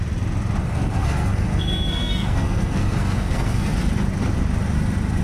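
Auto-rickshaw's small engine running steadily as it drives along a busy street, heard from inside the open cabin with road and traffic noise. A short high beep sounds about one and a half seconds in.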